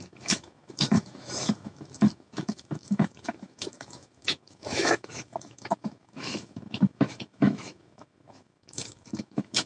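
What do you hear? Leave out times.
Close-miked chewing and mouth smacks of people eating rice by hand: a scatter of irregular wet clicks and short bites.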